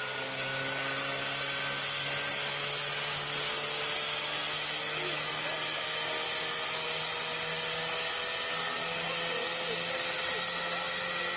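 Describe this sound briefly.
Homemade helicopter's small engine, said to come from a lawn mower, running steadily at high speed with its rotor spinning. The pitch climbs slowly as the engine is throttled up and the machine lifts just off the ground.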